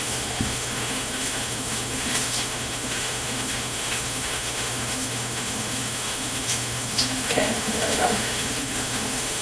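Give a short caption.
Steady background hiss with faint, scattered rustles of a fabric head scarf being handled and tied.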